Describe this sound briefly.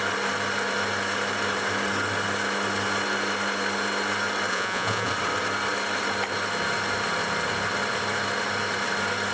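Milling machine running at about 1000 RPM while a small four-flute carbide end mill mills along the top of a steel strip, taking off the scale.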